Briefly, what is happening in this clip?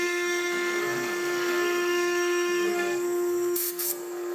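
A 6090 CNC router's spindle engraving MDF with a fine bit: a steady high whine under the rasp of the bit cutting.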